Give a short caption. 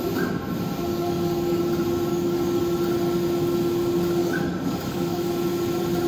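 Maxima HD 3204 wide-format solvent printer running a print job: its print-head carriage sweeps back and forth across the bed with a steady motor whine over a constant machine hum.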